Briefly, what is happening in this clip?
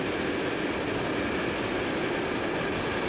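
Long container freight train rolling through the station.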